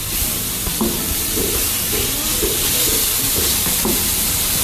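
Shredded chayote sizzling steadily in oil and spice paste as it is stir-fried in an aluminium wok until it wilts, with the spatula stirring and knocking twice against the pan.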